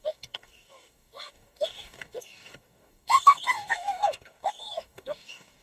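A string of short, high whining animal calls with sliding pitch. The longest and loudest is a wavering call about three seconds in.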